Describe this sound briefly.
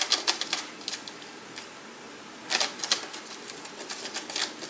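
A cat's claws scratching and catching on the sisal-rope post of a cat tree.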